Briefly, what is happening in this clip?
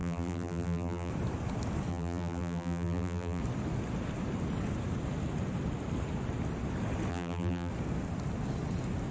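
Steady rush of churning whitewater below a lake spillway, an even, unbroken water noise.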